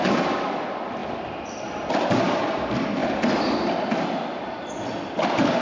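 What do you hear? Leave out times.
Racquetball rally: a string of sharp, irregularly spaced hits as racquets strike the ball and the ball bangs off the court walls.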